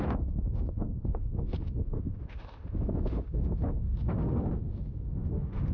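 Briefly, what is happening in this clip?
Footsteps crunching on a gravelly lava-rock trail at a walking pace, irregular sharp crunches over a steady wind rumble on the microphone.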